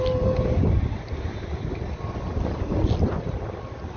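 Wind buffeting a handheld phone's microphone: an uneven low rumble that rises and falls. A short held voice sound comes in the first second.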